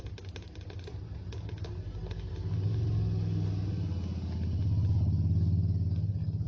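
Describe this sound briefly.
A thin plastic bottle of water and yellow poster paint being shaken and swirled by hand.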